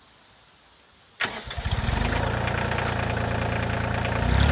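Kioti CK2610 tractor's three-cylinder diesel engine starting: the starter cranks briefly about one and a half seconds in, the engine catches and settles into a steady idle, growing a little louder near the end.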